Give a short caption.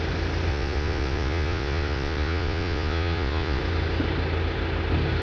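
An engine idling steadily: a constant low rumble with an even pulse that does not change.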